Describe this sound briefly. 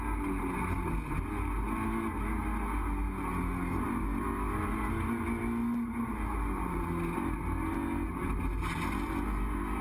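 Renault Clio 2 RS Group A rally car's four-cylinder engine at full stage pace, heard from inside the cabin, its revs rising and falling over and over as the car is driven hard through the stage.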